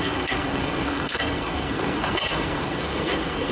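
A metal slotted spoon clinking against the side of a kadai of oil as gulab jamun balls are turned while they fry: about six light, sharp clicks at uneven intervals over a faint steady hiss.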